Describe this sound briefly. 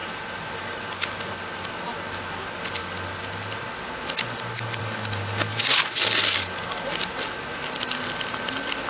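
A spiral-bound paper notebook handled close up.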